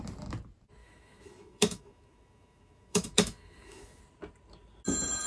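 A few separate sharp clicks, like keystrokes on a computer keyboard. About four and a half seconds in, a telephone starts ringing, loud and steady.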